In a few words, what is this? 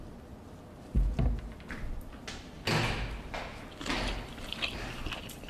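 door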